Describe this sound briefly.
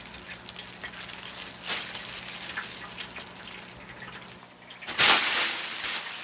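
Crinkle tunnel cat toy rustling in about five short crinkling bursts as cats move through it and bat at it, over a steady low hum.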